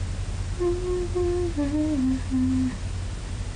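A woman humming a short phrase of about five held notes that step down in pitch, lasting about two seconds.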